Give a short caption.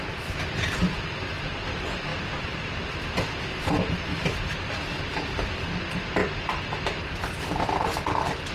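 Plastic shrink wrap crinkling and a cardboard trading-card box being opened by hand: scattered soft crinkles and taps.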